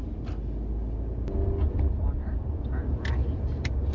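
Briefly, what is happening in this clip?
Car cabin noise from inside a moving car.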